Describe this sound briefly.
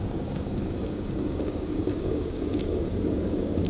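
N-scale model train rolling along the track: a steady low rumble of wheels on rail, with scattered light clicks at irregular intervals.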